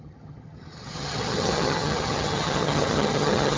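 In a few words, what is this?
ocean waves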